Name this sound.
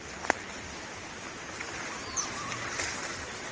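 birds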